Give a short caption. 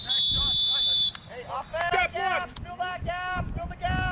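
Referee's whistle.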